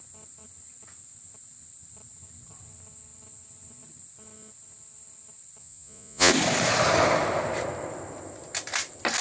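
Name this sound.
rifle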